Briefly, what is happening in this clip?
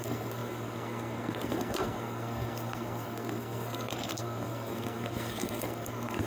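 Handling sounds of a Louis Vuitton Speedy handbag, its cotton dust bag and a cardboard box: scattered rustles and light knocks.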